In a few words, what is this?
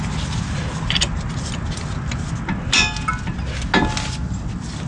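hand tools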